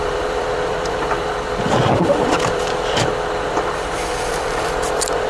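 Steady hum inside a stopped car's cabin, with a short burst of knocking and rubbing about one and a half seconds in and a couple of sharp clicks later.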